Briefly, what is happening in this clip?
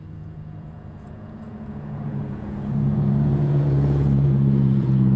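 A motor vehicle's engine passing on the road.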